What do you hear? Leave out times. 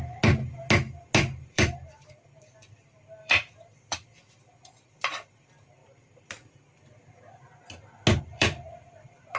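Cleaver chopping lotus root on a thick round wooden chopping block: sharp chops in quick runs of two to five, with pauses between.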